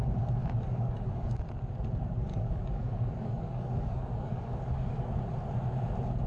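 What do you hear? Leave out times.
Steady wind rumble on the microphone of a camera carried along on a moving bicycle.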